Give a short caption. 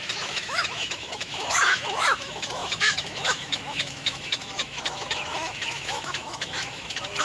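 Birds calling.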